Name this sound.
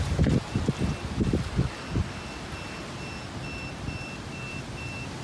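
wind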